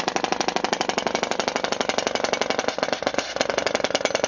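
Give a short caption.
Excavator-mounted percussion drill hammering rapidly and steadily into hard ground, boring the hole for a ground-screw foundation.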